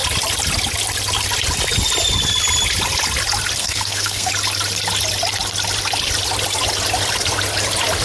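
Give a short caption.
A pigeon cooing in a repeated phrase.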